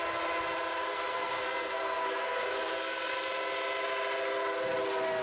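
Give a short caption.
Diesel-hauled MARC commuter train running by, with engine and rail noise. Its multi-chime horn sounds a short blast early on.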